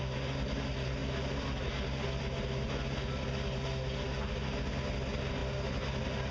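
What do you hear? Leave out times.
Ferrari 458 Italia GT2 race car's V8 idling steadily while warming up, holding an even pitch with no revs.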